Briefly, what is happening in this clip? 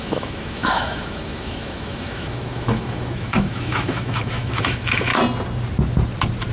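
Sharp clicks and knocks of objects being handled, a few at a time, over a steady high drone of insects that breaks off and comes back.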